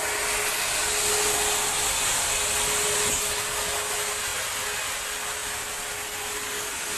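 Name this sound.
fogging machine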